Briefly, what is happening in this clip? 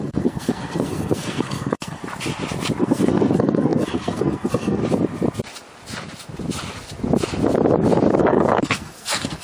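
Footsteps crunching through deep snow, with wind buffeting the microphone.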